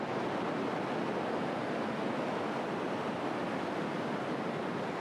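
Underground river rapids rushing through a deep limestone cave canyon: a steady, unbroken rush of white water.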